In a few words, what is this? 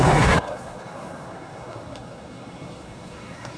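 outdoor ambience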